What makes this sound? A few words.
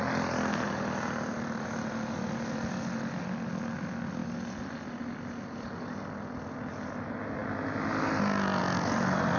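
go-kart engine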